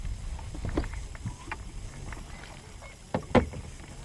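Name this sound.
fish splashing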